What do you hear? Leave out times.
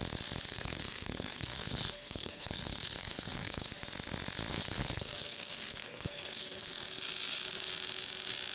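MAG (gas metal arc) welding arc on a steel pipe, welded vertical-up, crackling and hissing without a break.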